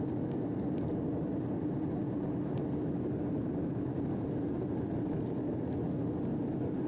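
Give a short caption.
Jet airliner in flight heard from inside the passenger cabin: the engines and rushing air make a steady, unchanging drone with a strong low hum.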